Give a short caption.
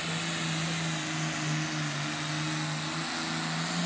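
International Harvester light pro stock pulling tractor's turbocharged diesel engine running flat out under the load of the pulling sled.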